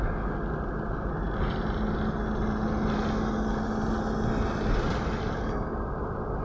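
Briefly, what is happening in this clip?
Inside a Volvo B7RLE single-deck bus on the move: the rear-mounted six-cylinder diesel engine and road noise run steadily through the cabin.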